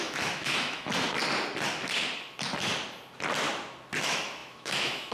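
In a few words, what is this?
tap shoes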